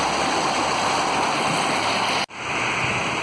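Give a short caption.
Shallow stream running over rocks.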